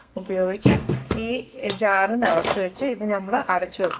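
A woman talking: continuous speech with only a brief pause just after the start.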